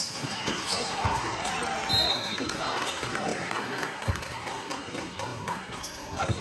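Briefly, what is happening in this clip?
Basketball dribbling on a hardwood gym floor amid players' and spectators' voices, all echoing in the gym.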